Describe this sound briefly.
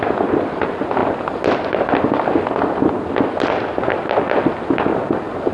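Many fireworks and firecrackers going off at once: a continuous crackle of overlapping bangs.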